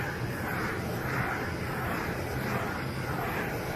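Handheld butane torch burning with a steady hiss that swells and fades a little as it is passed over a freshly poured resin flood coat, heating the surface to bring up and pop the air bubbles.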